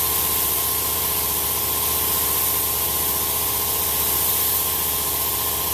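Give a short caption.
Neiko 31207A HVLP mini gravity-feed spray gun hissing steadily as it sprays clear coat. Underneath is the steady hum of an air compressor running.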